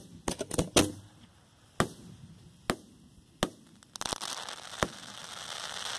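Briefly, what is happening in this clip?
Display fireworks going off: many sharp bangs at irregular intervals, some in quick clusters.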